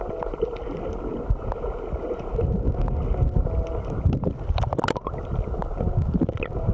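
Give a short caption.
Muffled underwater noise picked up by a camera in a waterproof case: water sloshing and gurgling around the case, with a couple of sharp clicks.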